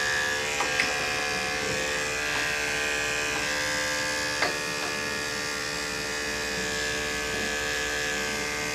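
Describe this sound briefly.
Electric dog-grooming clippers running steadily as they trim the fur on a small dog's head and face, with a few short clicks.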